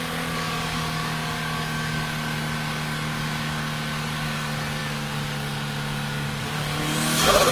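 Car engine droning steadily at a constant cruising speed, with no revving or boost build. A little after seven seconds in, a brief loud whoosh of rushing noise swells up and its pitch drops.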